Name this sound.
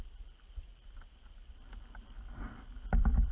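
water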